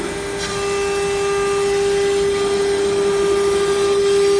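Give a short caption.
Mini 6090 CNC router's electric spindle spinning up with a rising whine, running steadily at high speed.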